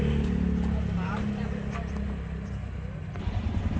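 Small motorcycle engine of a Philippine tricycle (motorcycle with sidecar) running close by, a steady hum. Near the end the engine picks up into a louder, quicker, even pulsing beat as the tricycle gets under way.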